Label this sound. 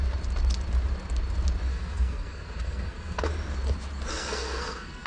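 wind noise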